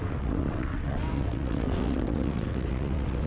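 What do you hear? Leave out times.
Enduro motorcycle engine heard up close from the rider's helmet, revving up and down again and again as it is ridden hard over a dirt track.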